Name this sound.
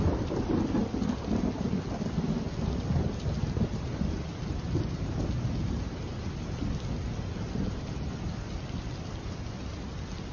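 thunderstorm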